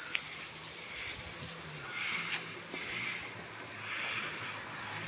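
Steady high-pitched insect chorus, an even shrill buzz with no break, with faint low traffic-like hum coming and going beneath it.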